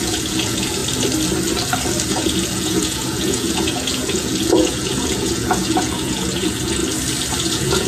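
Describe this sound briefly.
Bathroom sink tap running steadily, water splashing into the basin.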